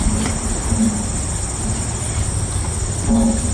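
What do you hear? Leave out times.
Insects, crickets or cicadas, chirring steadily and high-pitched in the background. A low rumble.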